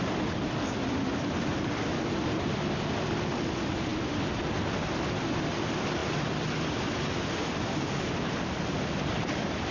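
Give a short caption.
Rough surf washing and breaking steadily, with motorboat engines humming and changing pitch as boats pass through the waves, and wind buffeting the microphone.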